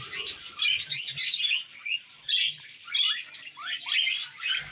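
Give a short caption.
Budgerigars chattering and warbling: dense, rapid chirps in long bouts, with a couple of brief lulls.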